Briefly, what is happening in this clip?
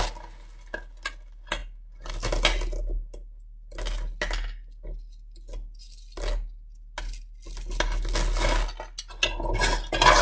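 Wet Lightning Ridge rough opal pieces clinking and rattling against each other as a hand scoops them up and lets them fall back onto the pile.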